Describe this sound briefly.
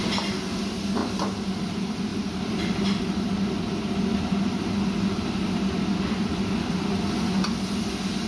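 A metal ladle scraping and knocking against a wok as food is stir-fried, in irregular clanks, over the steady roar of a commercial gas wok range.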